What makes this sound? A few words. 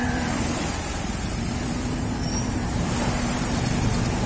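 rooster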